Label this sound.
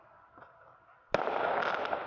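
fireworks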